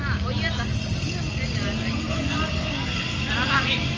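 Distant shouts and calls of football players on an open pitch, a brief call early and a louder one near the end, over a steady low rumble.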